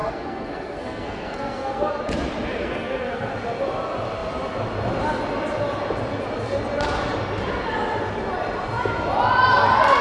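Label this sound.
voices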